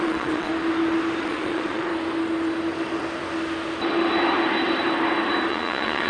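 Boeing 787-9's Rolls-Royce Trent 1000 turbofans running steadily at low power as the jet lines up for take-off, a constant engine hum with a steady tone. The sound shifts abruptly about three and a half seconds in, adding a faint high whistle.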